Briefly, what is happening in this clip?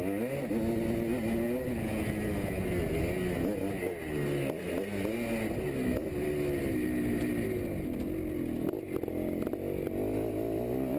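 1987 Yamaha YZ490's single-cylinder two-stroke engine being ridden hard, revving up and dropping back again and again.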